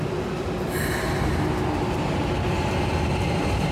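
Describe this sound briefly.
Electric commuter trains moving along a station platform: a steady rumble under motor whine in several tones that slide in pitch. The sound grows louder as a red train pulls in.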